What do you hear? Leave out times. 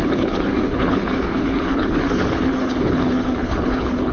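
Bafang BBSHD mid-drive e-bike motor humming at a steady pitch under throttle while riding, over the rumble of tyres on a dirt road and wind on the microphone.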